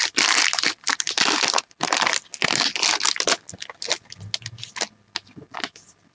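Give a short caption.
Trading card pack being torn open.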